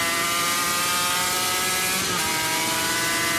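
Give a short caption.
Sport motorcycle engine heard from on board at full racing pace, its revs climbing and falling again and again with sharp drops at gear changes and off-throttle into corners, over a steady rush of wind.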